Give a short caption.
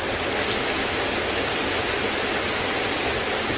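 Heavy rain falling steadily: an even hiss of rain on surfaces with scattered drop ticks.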